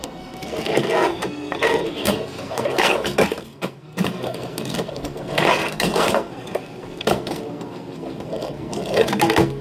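Tech Deck fingerboard rolling and clattering on a grip-taped ramp and a wooden tabletop: the small wheels rattle as it rolls, with sharp clacks as the board pops and lands, several times over.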